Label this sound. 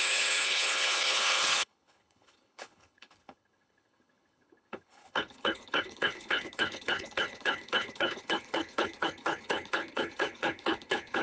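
hammer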